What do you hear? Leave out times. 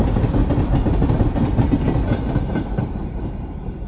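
Long freight train of covered goods wagons rolling past close by: a steady heavy rumble with the rapid clatter of wagon wheels over the rails.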